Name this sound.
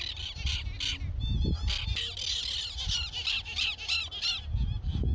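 bird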